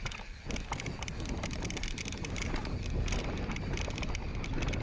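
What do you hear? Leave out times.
Wind buffeting the camera microphone during a fast mountain-bike descent, mixed with the constant rattle and knocks of the bike and its tyres running over a rough dirt trail.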